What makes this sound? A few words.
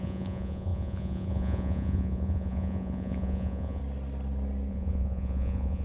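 motor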